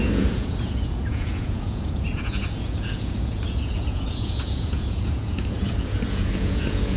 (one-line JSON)
{"title": "Southcote Junction Reading UK - Trains, people and birds.", "date": "2021-01-15 11:23:00", "description": "I set the mics on a path running beside the railway track just outside Reading. The conditions were good in that there was no wind and there were trains and people, and birds. Pluggies AB with foam add-ons into an old favourite Tascam.", "latitude": "51.44", "longitude": "-1.00", "altitude": "48", "timezone": "Europe/London"}